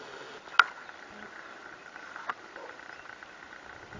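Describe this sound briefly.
Hunting dogs giving tongue in a chase.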